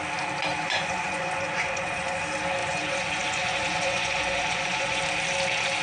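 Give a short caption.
Butter sizzling as it melts in a hot frying pan.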